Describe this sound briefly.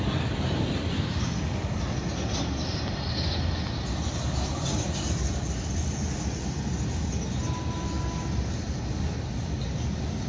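A freight train rolling past close by: a long string of open hopper wagons running over the rails with a steady, continuous wheel-and-rail noise.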